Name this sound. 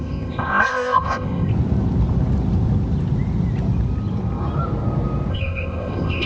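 goose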